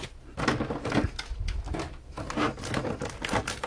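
Foil Pokémon card booster packs crinkling and rustling as they are handled, in an irregular run of crackles.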